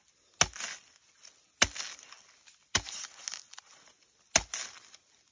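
Machete chopping into a fresh bamboo shoot, splitting its fibrous flesh: five sharp strikes a second or so apart, some followed by a brief crackle.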